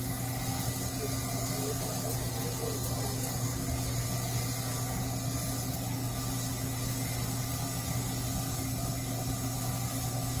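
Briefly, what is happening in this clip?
Steady low mechanical hum of a machine running.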